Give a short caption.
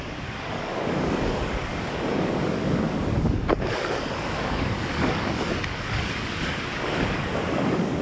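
Wind buffeting the microphone over the rush of water and waves during kitesurfing, swelling and easing.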